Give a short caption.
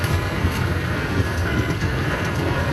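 Open safari game-drive vehicle driving slowly along a sandy bush track: a steady low engine and tyre rumble, with a few faint knocks from the body.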